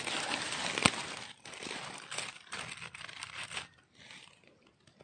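Dry leaf litter crackling and rustling as a hand works through it and pulls a mushroom up from the forest floor, with one sharp click about a second in. The rustling thins out over the last couple of seconds.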